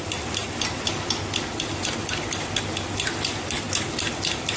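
A spoon beating yogurt and cream in a plastic bowl, knocking against the bowl in a steady rhythm of about four clicks a second.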